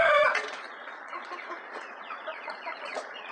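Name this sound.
chicken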